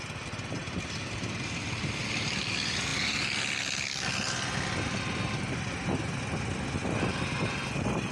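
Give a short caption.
Steady engine and road noise heard from a moving vehicle on a highway.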